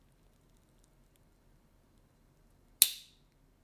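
Spyderco Dragonfly blade on a custom Victorinox Swiss Army multitool snapping shut under its backspring about three seconds in: one sharp metallic click with a short ring. It is the crisp snap of a well-fitted slip joint, which the owner says snaps in fantastically.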